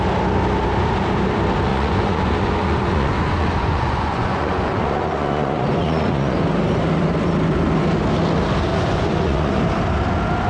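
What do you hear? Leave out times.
Onboard sound of a Sodi rental racing kart's engine at race pace, its note rising and falling with the throttle through the corners, over a rush of wind and road noise.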